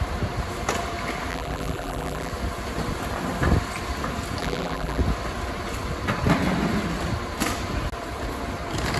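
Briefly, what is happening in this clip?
Rolling suitcase wheels rattling over paving and footsteps of a group walking past, over a steady low rumble from an idling coach bus.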